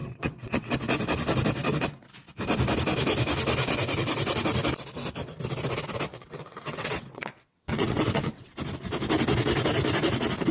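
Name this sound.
hand saw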